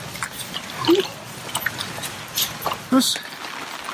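Hiking boots squelching and sucking in deep, wet bog mud, a series of irregular wet smacks and clicks as a trekker wades through, the loudest about a second in.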